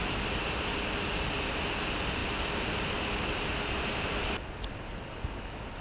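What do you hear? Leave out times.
Steady background hiss with a faint hum, the noise floor of a recording with nobody speaking.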